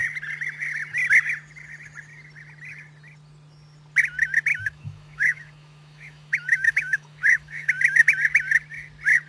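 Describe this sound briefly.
European bee-eaters calling.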